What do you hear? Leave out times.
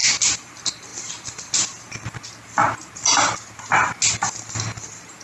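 Two metal forks tossing sliced apples in a ceramic bowl: faint, irregular clicks and scrapes of the forks against the china and the apple slices.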